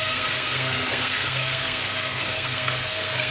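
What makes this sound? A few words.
machine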